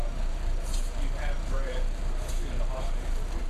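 A steady low rumble under faint chatter from people talking in the background. A man's voice starts up right at the end.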